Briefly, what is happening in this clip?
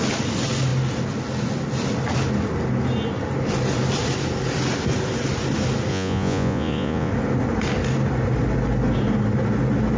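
Electric kettle heating water short of the boil, a steady low rumble and hiss.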